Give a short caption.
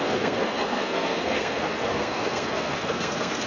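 Freight cars of a passing train rolling by on steel wheels: a steady, loud noise of wheels on rail as container well cars, gondolas and a tank car go past.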